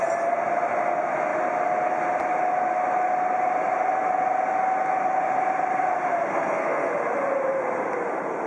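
ChS4 electric locomotive hauling a passenger train slowly along a station platform: steady running noise with a whine that holds one pitch, then drops in pitch about six and a half seconds in.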